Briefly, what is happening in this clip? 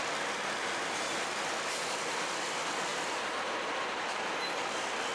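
Double-decker bus engine idling steadily while the bus stands at the stop.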